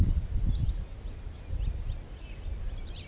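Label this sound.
wind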